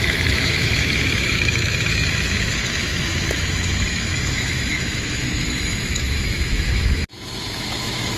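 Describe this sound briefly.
Regner Class A Climax, a live-steam garden-scale geared locomotive, running with a train of log cars: steam hiss and the rolling of wheels on the rails, growing louder as the train nears.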